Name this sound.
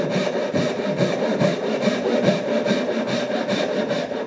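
hand saw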